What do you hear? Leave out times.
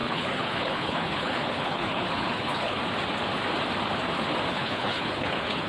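Heavy rain falling steadily on puddled pavement and plant leaves, a constant even patter with scattered sharper drop ticks.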